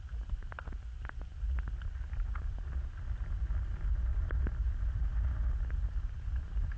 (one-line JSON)
{"title": "Merritt Trail, St. Catharines, ON, Canada - The Twelve | Abandoned GM Lands", "date": "2020-07-24 13:15:00", "description": "The lower Twelve Mile Creek in the City of St. Catharines ON has been entirely reconstructed for industrial use since the mid nineteenth century, first for the Welland Canal then for DeCew Generating Station. An abandoned General Motors plant sits on the east side of the lower Twelve. I set my H2n recorder opposite that site on the Merritt Trail on the west side of the creek then threw a hydrophone some meters out into the water. Above water, we hear many birds, Canada Geese honking and shaking, my dog panting and city traffic. Below water, the sounds are a mystery as there is no way to see the life that carries on in this murky water. One week before this recording, an environmental report was submitted to the City regarding storm sewer outfalls from the abandoned plant, including that the former GM sewer and municipal sewer outfalls exceed the PCB threshold. The Twelve empties into Lake Ontario, one of the Great Lakes which hold 23% of the world's surface fresh water.", "latitude": "43.17", "longitude": "-79.27", "altitude": "88", "timezone": "America/Toronto"}